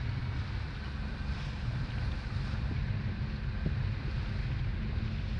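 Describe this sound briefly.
Rigid inflatable boat's engine running steadily underway, a low even hum, with wind buffeting the microphone and the rush of choppy water.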